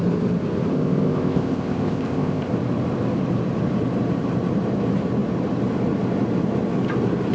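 Twin Perkins 145 hp diesel engines idling steadily, heard from inside the boat's cabin.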